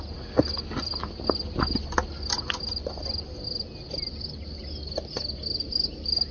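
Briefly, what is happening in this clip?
Crickets chirping steadily in a fast, even, high-pitched pulse, with a few faint clicks here and there.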